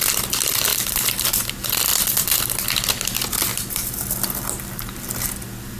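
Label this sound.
plastic bag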